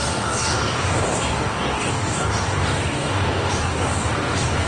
Grandview Ave, Ridgewood, NY, USA - Birds and Squirrels
Sounds of birds and a squirrel hopping around the microphone hiding nuts.
Recorded at Grover Cleveland Playground in Ridgewood, Queens.